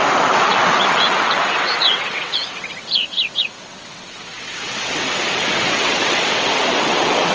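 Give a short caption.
Ocean surf: two long swells of waves washing in and fading.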